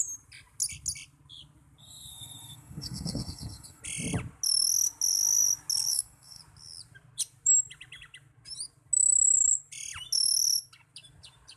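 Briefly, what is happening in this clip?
Caged cucak keling (Asian glossy starling) singing loudly: a varied string of high whistles, chirps, buzzy trills and sweeping notes, ending in fast runs of repeated sharp notes.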